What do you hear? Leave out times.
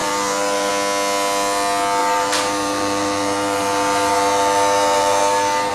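Corded electric hair clippers running with a steady buzz as they shave hair off a head.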